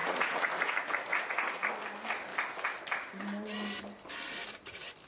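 A small audience clapping in quick, even strokes that die away after about three seconds, followed by a short voice sound and a brief rustle.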